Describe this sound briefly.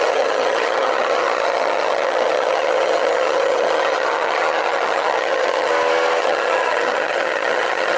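1997 Kinetic Luna TFR 50cc two-stroke moped engine running under way.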